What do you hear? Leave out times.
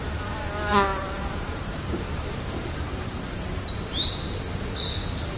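Insects in the forest keeping up a steady high-pitched buzz.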